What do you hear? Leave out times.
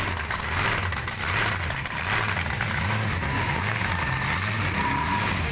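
Big muscle-car engines, among them a supercharged one, idling with a lumpy rumble as the cars cruise slowly past.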